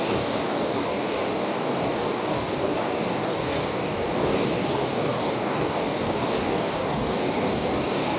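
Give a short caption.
Ocean surf breaking against the rocks at the foot of a sea cliff, heard from above as a steady wash with gentle swells, mixed with some wind.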